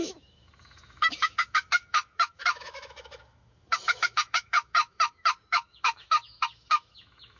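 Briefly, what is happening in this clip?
Wild turkeys calling.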